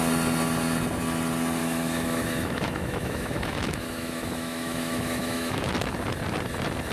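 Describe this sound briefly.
Golfstream (Parsun) T8 BM 8 hp two-stroke outboard motor running steadily at speed, pushing the boat.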